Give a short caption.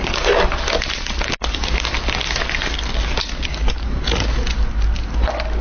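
Close-miked biting and chewing of soft baked cakes, with many small mouth clicks.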